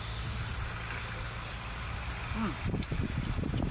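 A steady low engine rumble runs nearby. From about three seconds in, a quick run of close-up clicking, smacking eating noises starts.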